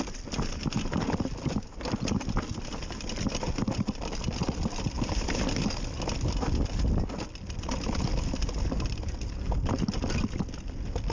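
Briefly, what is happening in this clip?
Mountain bike descending a rough downhill trail: a dense, continuous rattle and clatter of knocks as the tyres, chain and suspension hammer over rocks and roots, easing briefly a few times.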